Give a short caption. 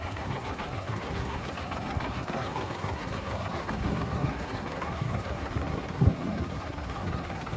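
Several Ford tractors driving slowly past one after another, their engines running steadily with a knocking note.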